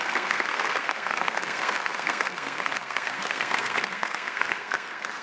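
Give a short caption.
Audience applauding, dense and steady.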